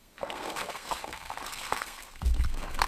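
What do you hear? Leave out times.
Water splashing as a hooked smallmouth bass thrashes at the surface beside a kayak.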